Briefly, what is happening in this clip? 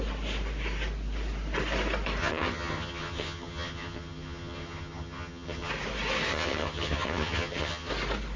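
Zipper on a tactical shoulder bag being pulled open and shut in short rasps, with fabric rustling and small handling clicks as the bag is worked and something is taken out.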